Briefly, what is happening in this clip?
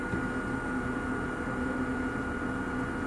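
Steady mechanical hum of a Hakone Tozan Railway Moha 1 electric railcar, heard from inside the car. Several constant tones sit over an even noise, with no rise or fall in pitch.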